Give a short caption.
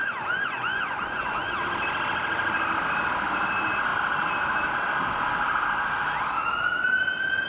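Road traffic noise.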